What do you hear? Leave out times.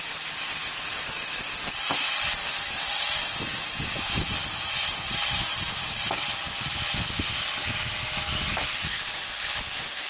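Angle grinder running with an abrasive disc pressed against steel chain links, grinding them: a steady hissing rasp over the motor's whine, with a few sharp clicks now and then.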